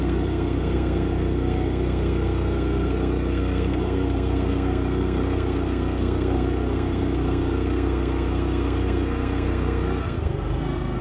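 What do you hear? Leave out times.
Gas-engine hydraulic log splitter (NorthStar 37-ton) running steadily.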